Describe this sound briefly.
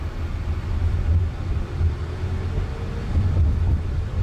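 Cabin noise inside a moving Jaguar I-Pace electric car: a steady low rumble of tyres and road.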